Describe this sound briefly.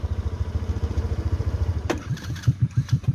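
Small 125 cc single-cylinder go-kart engine running with an even pulsing beat.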